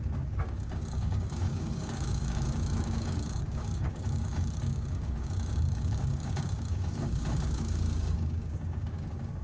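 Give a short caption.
Ruislip Lido Railway's 12-inch-gauge miniature train running along the line, a steady low rumble of wheels on rail.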